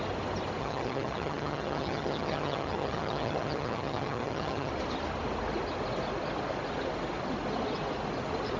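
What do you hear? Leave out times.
Steady rushing of a fast-flowing river, an even wash of water noise with no break.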